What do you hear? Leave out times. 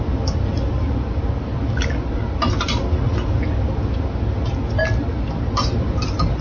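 Ladle scooping soup from a stainless-steel pot into a plastic bowl: scattered light clinks and splashes of broth.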